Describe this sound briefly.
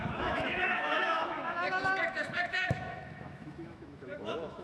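Men's voices calling out across a training pitch.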